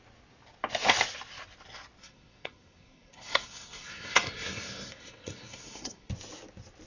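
A sheet of printer paper being folded in half lengthwise and creased by hand: faint rustling and sliding of the paper, with a few light ticks and scrapes as the fold is pressed down.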